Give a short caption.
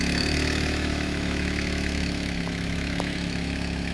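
Motorboat engine running.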